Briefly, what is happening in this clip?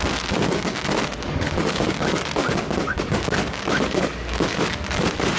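Fireworks bursting and crackling in quick succession, shell after shell.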